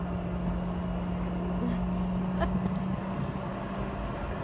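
Cabin noise inside a Boeing 717-200 airliner taxiing: a steady engine hum over a constant rushing noise, with one short click about two and a half seconds in.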